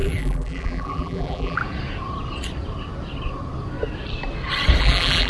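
A spinning fishing reel cranked briefly about four and a half seconds in, a short burst of winding noise, over faint bird chirps.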